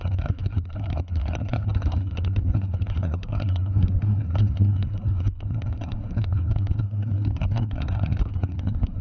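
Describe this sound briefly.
Ride noise from a bike being towed fast by a dog team over a rough dirt trail, picked up by a handlebar-mounted camera: a loud, steady low rumble of wind and tyres, with a constant clatter of small clicks and rattles from the bike.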